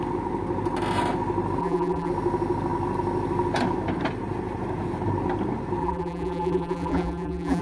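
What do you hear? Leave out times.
JCB backhoe loader's diesel engine running steadily while the backhoe digs soil and tree roots, with scattered knocks and scrapes from the bucket.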